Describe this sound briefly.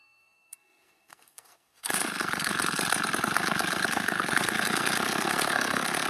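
Wood-gas-fuelled two-stroke chainsaw engine running.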